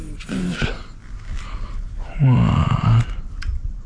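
A man's short wordless murmurs, then one longer hum about two and a half seconds in that lasts nearly a second.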